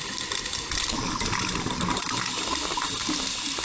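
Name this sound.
lobster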